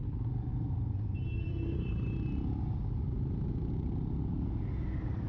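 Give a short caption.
Royal Enfield Himalayan's single-cylinder engine running while riding, mixed with steady wind rush on the microphone.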